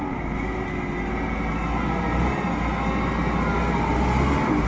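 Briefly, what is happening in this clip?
LiuGong wheel loader's diesel engine running, its pitch rising and falling with the throttle as the machine drives back and forth pushing soil with its bucket.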